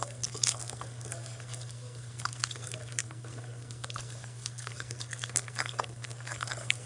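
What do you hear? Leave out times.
A West Highland White Terrier biting into a soft cooked dog-food donut and chewing it, with many irregular wet clicks and smacks, over a steady low hum.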